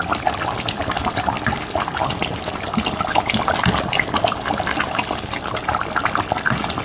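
Thick tomato sauce simmering and bubbling in a cooking pot, with liquid trickling off a perforated metal skimmer as cooked vegetables are lifted out. Many small irregular pops and clicks.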